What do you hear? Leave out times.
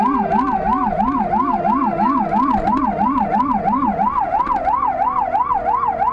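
Emergency sirens of a Renault GBA fire engine on an alarm run: a fast yelp warbling steadily.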